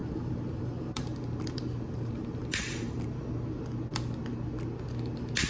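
Sharp clicks of a long-reach candle lighter's trigger as it is sparked, a few seconds apart, the loudest about two and a half seconds in and near the end, over a steady low hum.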